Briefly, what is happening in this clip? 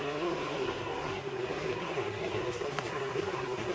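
R188 subway train heard from inside the car while in motion: a steady rumble of wheels on rail under a constant-pitched hum and whine.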